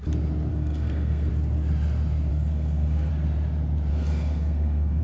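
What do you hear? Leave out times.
A motor running steadily with a low, even hum.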